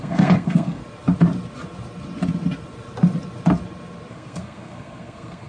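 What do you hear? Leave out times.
Hard plastic grid board knocking and scraping against a plastic bucket lid as it is turned and shifted by gloved hands.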